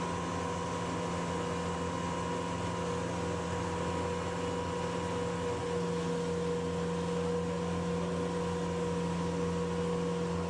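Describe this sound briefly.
Water taxi's engine running at a steady cruise, a constant drone over the wash of its churning wake.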